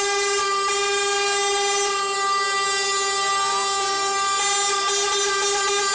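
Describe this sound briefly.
Truck air horns on a convoy of Volvo FH tractor units, sounding one long, loud, unbroken blast at a single steady pitch.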